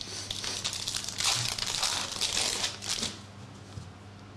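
Foil wrapper of a Panini Prizm Premier League soccer card pack crinkling as the cards are pulled out of it, in a run of rustling bursts that stops about three seconds in.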